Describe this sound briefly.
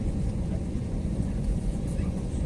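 Steady low rumble inside the cabin of an Airbus A320 taxiing, its engines running at idle thrust as the airliner rolls along the taxiway.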